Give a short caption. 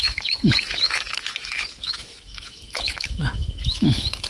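Hands working in shallow muddy water and wet clay, with irregular splashes, squelches and mussel shells knocking together.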